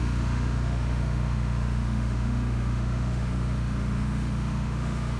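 An engine idling steadily, a low, even rumble that holds its pitch without revving.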